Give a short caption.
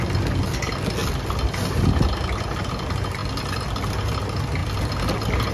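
Steady low rush of a bicycle rolling along pavement, with wind on the microphone and faint light ticks scattered through.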